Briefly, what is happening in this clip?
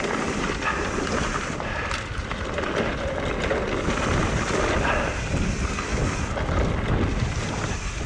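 Mountain bike riding fast down a dirt singletrack: wind rushing over the microphone over the rumble of tyres on dirt and dry leaves, with sharp clicks and rattles from the bike.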